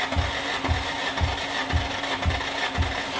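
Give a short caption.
Nissan SR20DET four-cylinder engine being cranked over on its starter motor with the spark plugs out and no fuel or spark, so it does not fire.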